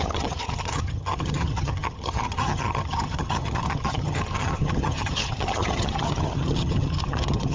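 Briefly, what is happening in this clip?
Mountain bike riding fast down a dirt forest trail, heard close up: steady rumble of wind on the microphone and tyres on dirt, with frequent knocks and rattles from the bike over the rough ground.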